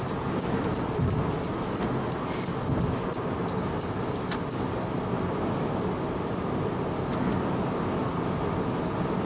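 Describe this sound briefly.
Steady tyre and wind noise inside the cabin of a Renault Zoe electric car cruising at highway speed, about 110 km/h, with no engine sound.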